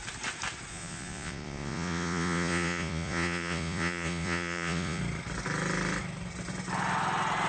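A Honda Z50's small single-cylinder four-stroke engine is spun over by a power drill and sputters, firing in uneven bursts as it tries to catch on choke after sitting for about 35 years. The sound gets louder near the end.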